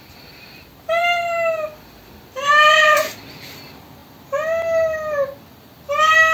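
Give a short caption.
A young ginger stray cat, caged overnight after her spay surgery, meows over and over.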